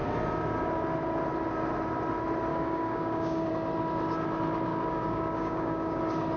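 Kubota B2650 compact tractor's three-cylinder diesel running steadily with its front snowblower engaged: an even mechanical drone carrying a constant whine.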